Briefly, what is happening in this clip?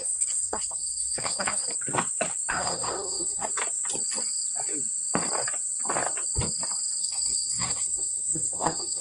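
Tropical insects buzzing steadily at a high pitch.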